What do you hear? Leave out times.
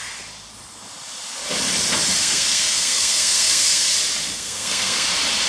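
A 760 mm narrow-gauge steam locomotive hissing steam while shunting.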